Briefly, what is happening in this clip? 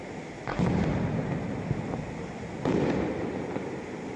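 Aerial fireworks shells bursting.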